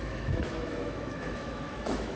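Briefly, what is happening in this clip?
Footsteps going up a tiled stairway with a few knocks, over a steady background of mixed faint tones.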